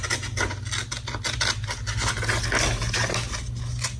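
Scissors cutting through paper in a run of short, faint snips, with the sheet rustling as it is turned.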